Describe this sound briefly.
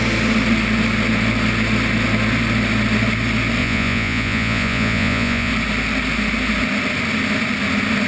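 Steady in-flight noise of a light aircraft heard from a wing-mounted camera: wind rushing over the microphone mixed with the drone of the engine and propeller.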